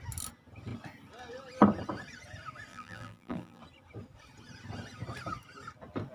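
Spinning reel being cranked and a rod handled while fighting a hooked fish, with scattered knocks and a short squeal about two seconds in, over faint voices.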